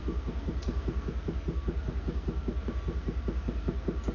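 Homemade subwoofer with a MAX 1600-watt driver, run from a car monoblock amp, playing a very low test tone taken for 5 Hz. It comes out as a square wave rather than a smooth sine, heard as a steady, even pulsing of about ten pulses a second.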